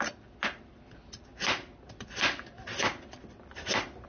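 Kitchen knife slicing a Korean radish (mu) into thin slices on a plastic cutting board. There are six sharp cuts at uneven intervals.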